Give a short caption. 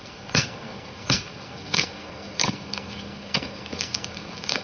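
Hoe blade striking dry, root-filled earth again and again, chopping through roots.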